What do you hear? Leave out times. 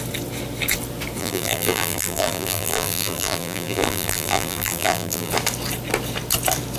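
Close-miked chewing of steamed warty sea squirts (mideodeok) in a spicy pollock-roe sauce.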